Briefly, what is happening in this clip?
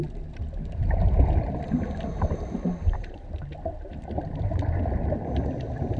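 Muffled underwater sound from a camera in a waterproof housing: a low water rumble and gurgling that swells and fades, with bubbles from the freediver.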